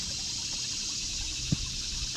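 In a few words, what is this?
sigh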